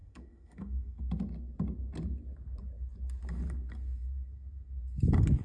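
Scattered small metallic clicks and ticks as a screwdriver works the screws of a doorknob's mounting plate to tighten the loose knob, with a louder low thump about five seconds in.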